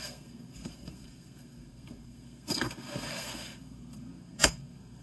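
Handling sounds on a kitchen counter over a low steady hum: a short scraping rustle about three seconds in, and a single sharp knock near the end, as the plastic mixing bowl is moved into place.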